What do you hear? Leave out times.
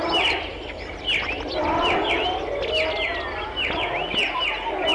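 Dense, rapidly repeated bird-like chirping, many calls overlapping.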